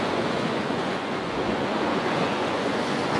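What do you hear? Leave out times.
Sea waves washing against a rocky shore.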